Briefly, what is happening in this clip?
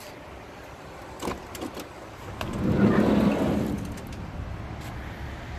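Steady hum of vehicle traffic.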